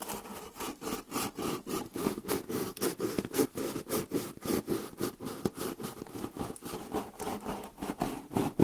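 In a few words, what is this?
box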